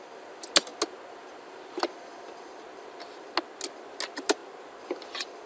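A dozen or so sharp, irregular clicks of a computer keyboard, the loudest about half a second in, over faint hiss. They are the keystrokes of a command to the Orca screen reader, which does not take it.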